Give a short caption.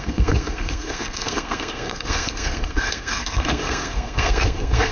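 Handling noise from cleaning the plastic parts of a Dyson V10 Animal stick vacuum.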